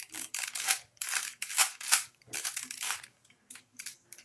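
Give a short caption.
Plastic 3x3 Rubik's cube being turned quickly in the hands.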